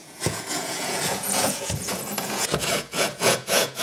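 A blade cut through a foil-faced PIR foam insulation board along a fold, starting with a sharp crack, then a long continuous scraping rasp through the foam and foil, then a few short strokes a second near the end.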